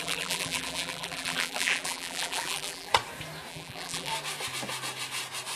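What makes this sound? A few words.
shoe brush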